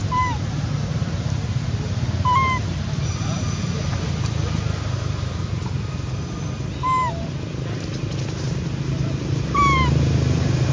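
Four short coo calls from a macaque, each dropping in pitch, a few seconds apart, over a steady low background rumble.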